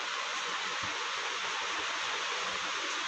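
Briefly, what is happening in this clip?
A steady, even hiss with little low end, unchanging in level.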